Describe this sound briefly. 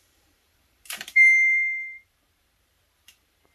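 Plastic and glass clicks and knocks of a Samsung FlexWash washer's upper glass lid being handled and pushed shut.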